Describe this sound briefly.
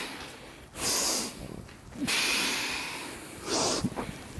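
A man breathing hard through his nose and mouth while swinging a heavy steel club, about 80 lb, overhead.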